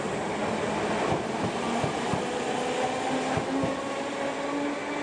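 Merseyrail Class 507/508 electric train running past the platform: steady motor hum and wheel-on-rail noise, with a few sharp clacks as the wheels cross rail joints, slowly fading as the last carriage clears.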